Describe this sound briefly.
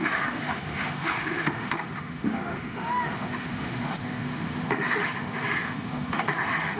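Coated prawns sizzling as they deep-fry in a large metal kadai of hot oil, with a long metal ladle stirring them and scraping against the pan.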